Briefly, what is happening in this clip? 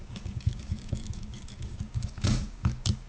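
Irregular plastic clicking and clattering from a screwdriver working the centre screws of a YuXin Little Magic 3x3 speed cube, tightening the spring tension, with the cube's pieces knocking as it is handled.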